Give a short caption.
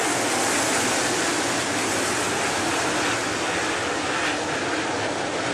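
Several dirt Super Late Model race cars racing around a dirt oval, their V8 engines overlapping in a loud, steady roar.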